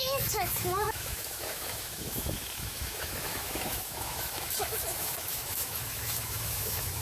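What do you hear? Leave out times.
Brief, indistinct voices with no clear words.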